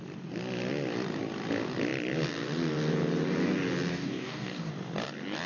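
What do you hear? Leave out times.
Motocross dirt bike engines revving, the pitch rising and falling over and over as the riders open and close the throttle around the track.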